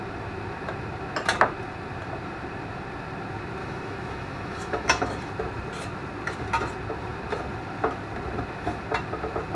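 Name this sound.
metal pan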